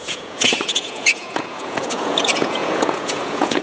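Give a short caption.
Tennis rallies on an indoor hard court: rackets striking the ball again and again, in sharp separate hits, between points.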